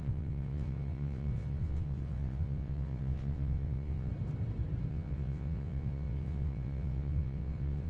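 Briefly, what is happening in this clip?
Steady low roar of engines and airflow inside an airliner cabin on final approach.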